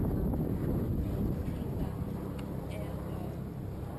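Wind buffeting an open microphone, a low rumble that is heaviest for the first second and a half and then eases to a steadier, quieter rumble.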